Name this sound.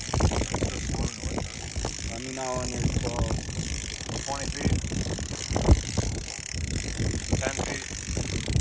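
wind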